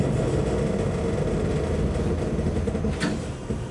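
Cab interior of a Yokkaichi Asunarou Railway narrow-gauge electric train rolling slowly over pointwork, a steady low rumble of motors and wheels that eases off near the end as the train slows to a stop at the terminus. A single sharp click comes about three seconds in.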